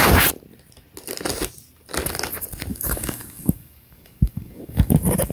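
A plastic mailer bag being torn open: a loud rip at the start, then intermittent crinkling and rustling of the plastic as it is handled.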